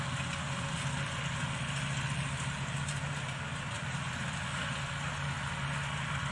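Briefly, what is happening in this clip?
Homemade Vietnamese rice combine harvester running steadily as it cuts rice.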